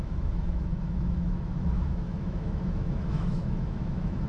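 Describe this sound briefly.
Tram at a street-level stop: a steady low rumble with a faint even hum and a few light clicks.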